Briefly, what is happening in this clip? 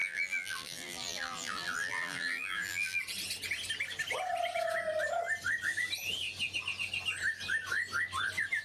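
Many caged songbirds singing and calling over each other: quick chirps, rapid repeated trills and whistled phrases.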